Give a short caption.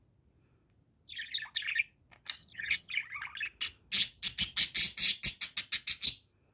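Budgerigar chirping and chattering in short high bursts.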